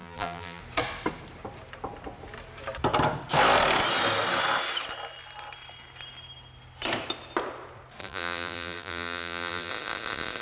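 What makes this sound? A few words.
welder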